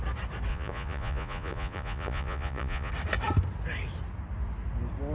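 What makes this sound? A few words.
hand saw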